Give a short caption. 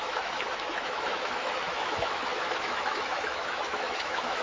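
Steady rush of water splashing from pool wall spouts into the water.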